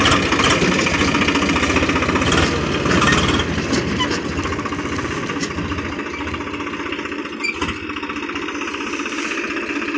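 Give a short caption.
Mahindra 575 DI tractor's four-cylinder diesel engine running steadily while driving a rear-mounted rotary tiller that churns the soil, with occasional sharp knocks.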